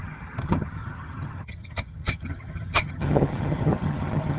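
A few sharp clicks and knocks, then a low, uneven rumble as a Holden Commodore sedan pulls away.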